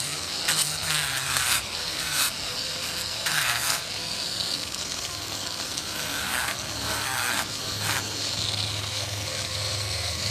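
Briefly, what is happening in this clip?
Electric nail drill (e-file) buzzing as its bit grinds gel top coat off an acrylic nail, with many short scraping strokes as the bit is pressed on and lifted.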